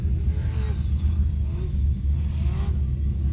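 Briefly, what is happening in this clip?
Steady low rumble of a 4x4's engine and tyres heard from inside the cabin, with a few faint short voice-like sounds.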